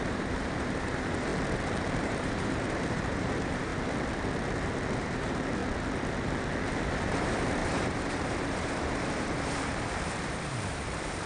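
Steady wind rush over the onboard microphone of an RC model glider in flight, with the glider's motor and propeller as a faint steady hum. Near the end the motor's pitch falls away as it winds down.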